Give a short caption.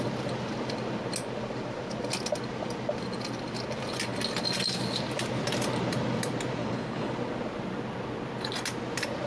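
Stainless-steel bracelet of a LIGE wristwatch clinking and clicking while the watch is handled and put on the wrist. Scattered small metallic clicks.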